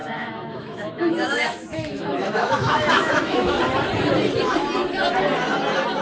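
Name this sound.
crowd chatter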